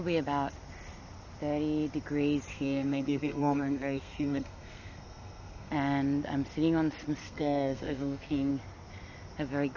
lingnan university, cats, cicadas, bow tie